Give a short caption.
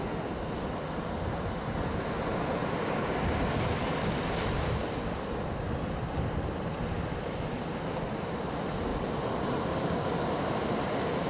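Steady rush of surf washing on the shore, with wind buffeting the microphone as an uneven low rumble underneath.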